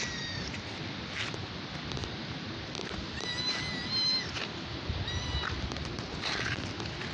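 Kitten mewing, several short high-pitched mews spread across a few seconds, with scattered sharp clicks in between.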